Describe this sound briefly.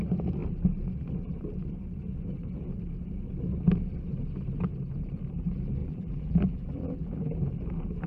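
Bat colony at its roost: a continuous low rumble with irregular sharp clicks scattered through it.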